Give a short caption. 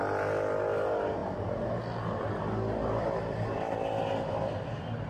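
Cars passing close by on a busy street, engines accelerating.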